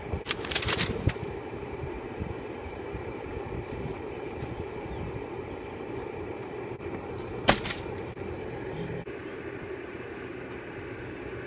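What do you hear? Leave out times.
Steady outdoor background rumble.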